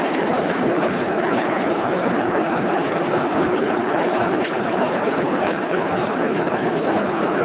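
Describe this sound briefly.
Airliner cabin noise: a loud, steady rush of engines and airflow heard from a passenger seat, with a few faint clicks and rattles.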